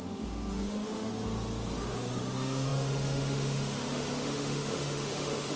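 Speedboat engine running at speed, its note climbing a little in the first few seconds and then holding steady, over the rush of water and wind past the hull.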